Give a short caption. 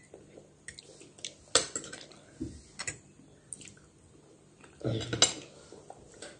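Metal spoon and fork clinking and scraping on a ceramic plate in scattered short clicks, with chewing between.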